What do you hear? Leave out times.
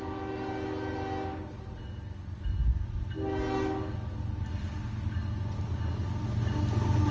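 Union Pacific freight locomotive sounding its horn: one long blast.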